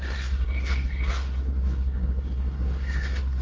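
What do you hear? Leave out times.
Short scrapes and rustles as pieces of a concrete plant-pot leg mould are fitted together over damp cement-sand mortar, over a steady low rumble.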